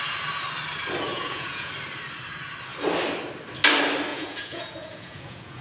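Galvanized iron sheet metal being handled on a concrete floor: a few knocks and rattles of the sheet, the sharpest a metallic knock with a short ring about halfway through.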